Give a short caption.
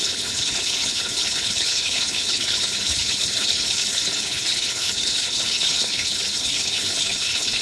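Chicken searing in a 6-quart enameled cast iron Dutch oven: a steady, even sizzle as the first side browns before it is flipped.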